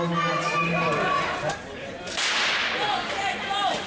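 Starting gun fired once at the start of a short-track speedskating race, a single sharp crack about two seconds in that echoes around the ice rink. Voices go on around it.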